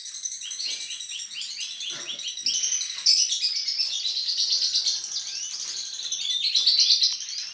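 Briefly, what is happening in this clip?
Many caged canaries singing and chirping at once, a dense chorus of fast trills and warbles that never lets up.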